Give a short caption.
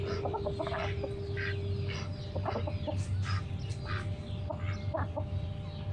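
Short animal calls repeating irregularly, mixed with light clicks and knocks.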